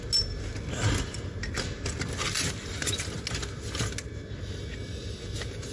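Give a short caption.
Metal hand tools clinking and a fabric tool bag rustling as tools are rummaged for and pulled out, with a few sharp metallic clicks.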